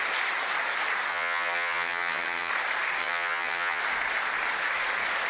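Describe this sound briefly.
Audience applauding, a steady, unbroken clapping that neither builds nor fades.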